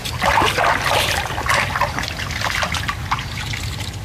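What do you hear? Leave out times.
Water splashing and sloshing as long-tailed macaques swim and scramble at the edge of a pool, with drips falling back into the water.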